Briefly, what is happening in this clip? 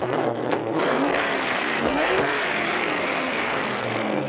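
2004 Pontiac GTO's LS1 5.7-litre V8 idling steadily through Stainless Works long-tube headers, catless mid pipes and an SLP Loudmouth exhaust, heard at the twin tailpipes.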